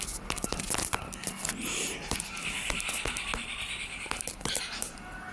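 Sharp, irregular clicks of typing on a smartphone's on-screen keyboard, in quick runs of keypresses with a short pause about one and a half seconds in.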